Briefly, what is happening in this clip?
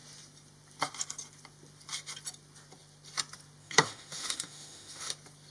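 Kitchen knife chopping olives on a wooden cutting board: irregular, sharp knocks of the blade on the wood in uneven runs, the loudest run late on. A steady low hum runs underneath.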